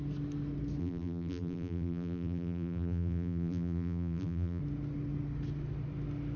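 Steady low mechanical hum at a constant pitch, like an engine or motor running evenly, with faint scattered ticks.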